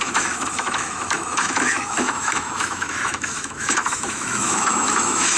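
Ghastly breathing of a horror film's creature: a rasping, crackling rattle of rapid clicks, with a breathy hiss that swells near the end.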